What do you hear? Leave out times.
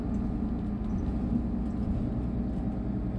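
Diesel engine of a Solaris Urbino 18 III articulated bus running, a steady low rumble whose pitch and loudness rise and fall slightly.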